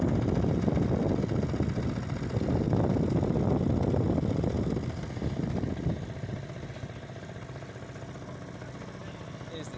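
A boat's engine running under way, then throttled back about six seconds in to a quieter, steady run.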